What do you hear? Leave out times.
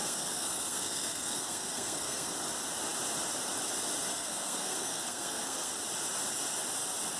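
Heavy ocean surf: a steady, unbroken rush of big breaking waves and churning whitewater, with no single crash standing out.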